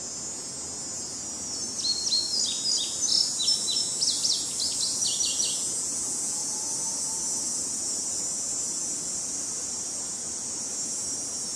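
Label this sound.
bird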